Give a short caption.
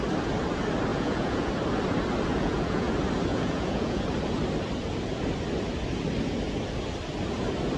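Burney Falls waterfall rushing into its pool: a loud, steady noise of falling water.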